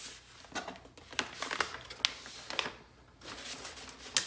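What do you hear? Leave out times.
A vinyl LP in a white paper inner sleeve being handled and slid against its cardboard album jacket, with irregular paper rustling and scraping.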